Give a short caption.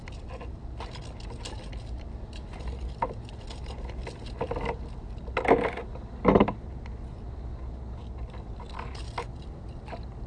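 Steady low wind rumble on the microphone, with scattered knocks and rattles against a kayak as a hooked cobia is handled on board.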